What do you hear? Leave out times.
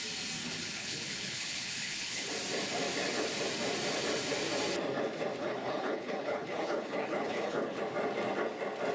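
Steam locomotive sound.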